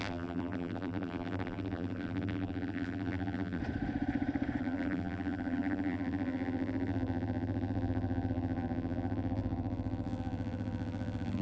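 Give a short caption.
Yamaha XT250's single-cylinder four-stroke engine running under way on a ride.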